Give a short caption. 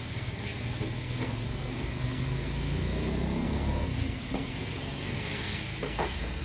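Mazda light truck's engine idling steadily, a low even hum.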